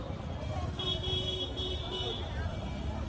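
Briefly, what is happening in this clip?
Busy street ambience: a steady traffic rumble and a babble of voices from people around.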